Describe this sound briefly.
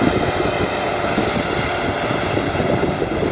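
Four-wheel-drive ute's engine running steadily at low revs as it edges across soft sand.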